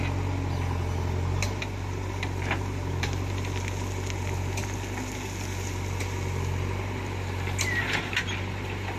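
JCB 3DX backhoe loader's diesel engine running steadily under digging load, with scattered knocks and scrapes as the bucket works through soil and stones and dumps its load. A sharp squeal and knock comes about eight seconds in.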